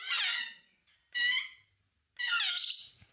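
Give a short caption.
African grey parrot calling.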